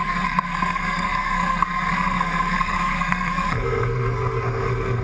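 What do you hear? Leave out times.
Combine harvester running while harvesting corn: a steady mechanical hum from its corn head and engine.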